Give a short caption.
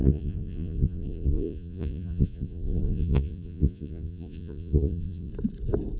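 Muffled underwater noise picked up by an action camera in its housing while a diver handles a speargun: a constant low rumble scattered with small clicks and knocks.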